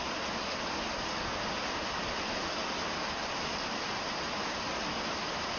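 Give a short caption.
Heavy thunderstorm rain pouring steadily, a dense even hiss.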